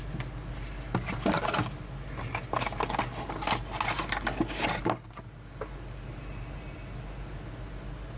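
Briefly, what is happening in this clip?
Handling noise from unpacking: scattered taps, scrapes and rustles of a cardboard box and a mesh pouch being handled.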